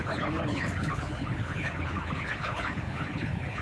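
A flock of 36-day-old broiler chickens clucking, many short calls overlapping as birds are caught and held by the legs for weighing. A sharp knock sounds right at the start.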